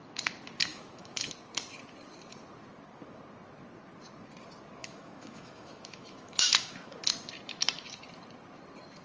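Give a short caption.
Small jigsaw parts being handled during a teardown, giving sharp clicks and clinks in scattered bursts.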